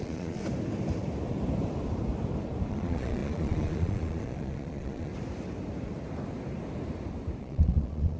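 Ocean surf washing onto the beach, with wind buffeting the microphone and a strong gust hitting it near the end.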